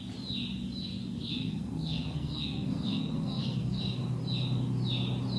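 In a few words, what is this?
bird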